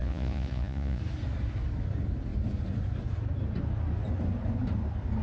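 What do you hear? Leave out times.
Steady street traffic rumble, broken by several short bursts of quick, sharp knocks.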